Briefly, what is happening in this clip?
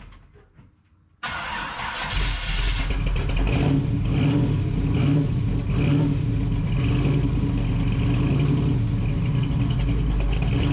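Built 1970 LT-1 350 small-block V8 with Edelbrock dual quads and Flowmaster mufflers, on a cold start.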